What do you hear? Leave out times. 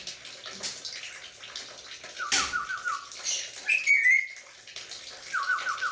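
Black-capped lory whistling short, rapidly repeated phrases over a steady hiss.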